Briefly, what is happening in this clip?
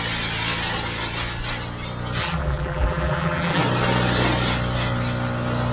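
Vermeer wood chipper running, its engine holding a steady hum under the rough noise of wood being fed in and chipped.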